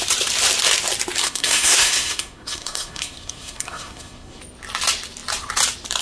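Small plastic zip-lock bags of square diamond-painting drills crinkling as they are handled, with a louder rustle about one and a half seconds in, then quieter scattered rustles and clicks.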